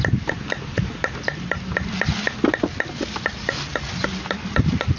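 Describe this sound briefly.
Cleaver chopping garlic on a round wooden chopping board.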